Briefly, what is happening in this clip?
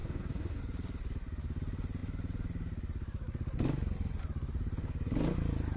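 Trials motorcycle engine running steadily at low speed over rough rocky ground.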